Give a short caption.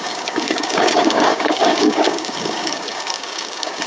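Water sounds picked up by an underwater camera as a diver descends.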